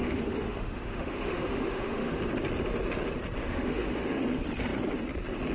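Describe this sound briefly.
Nukeproof Megawatt e-mountain bike ridden down a dirt and gravel trail: steady tyre rumble and wind buffeting the camera microphone, with frequent knocks and rattles as the bike goes over bumps, a few of them sharper.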